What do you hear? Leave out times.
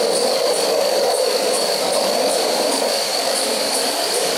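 Insects calling: a steady high drone with a quick, regular run of high clicking pulses.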